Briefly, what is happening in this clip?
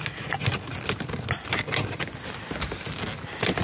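Plastic inner mirror cover trim being handled and pressed back into place on a car door, giving scattered sharp clicks and knocks.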